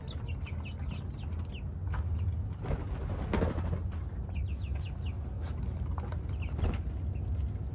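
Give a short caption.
Young chickens peeping and chirping with many short, high calls, with a few wing flaps and sharp knocks as they hop and flutter about.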